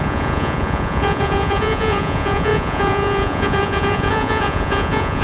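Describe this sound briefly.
Heavy truck engine rumbling steadily.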